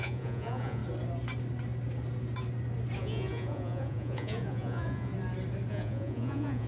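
A metal fork and spoon clink against a ceramic plate while eating, with several sharp clinks spaced about a second apart. Under them run a steady low hum and background voices.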